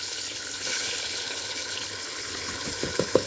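Chopped tomato-and-onion masala sizzling as it is tipped into hot oil in a pressure cooker: a steady hiss. Near the end, four quick knocks as the plastic chopper bowl is tapped against the cooker.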